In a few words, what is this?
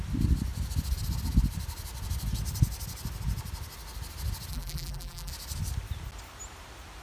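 insect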